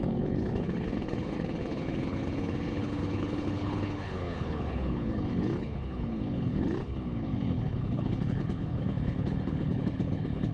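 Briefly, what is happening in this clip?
Motorcycle engines idling at a stop.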